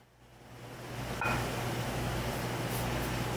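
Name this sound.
kitchen taps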